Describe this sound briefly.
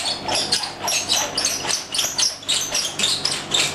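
Cord-strung wooden roller massager rolled back and forth around a bare heel.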